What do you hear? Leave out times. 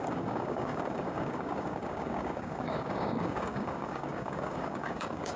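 Hands repotting a succulent: soil and pot rustling and scraping.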